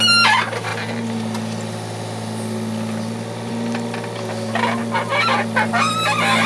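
Kubota KX016-4 mini excavator's diesel engine running under steady load with a low, pulsing hum as the bucket digs and lifts soil. A cluster of high squeals comes near the end.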